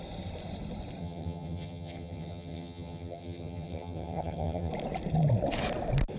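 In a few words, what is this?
scuba bubbles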